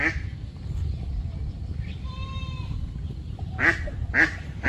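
Ducks quacking: one quack at the start, then three in quick succession near the end, with a short, clear bird call in between.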